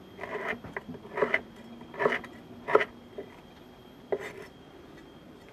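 Chef's knife slicing through a block of terasi (dried shrimp paste) and knocking on a wooden cutting board, five separate strokes over about four seconds.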